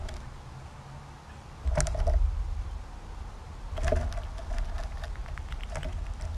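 Fox squirrel foraging in loose mixed birdseed close to the microphone, making scattered small clicks and rattles of seed. These come in short clusters a couple of seconds apart.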